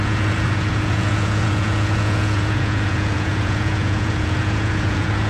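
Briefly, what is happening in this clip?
A 1980 TX340 stock racing snowmobile's two-stroke engine idling steadily.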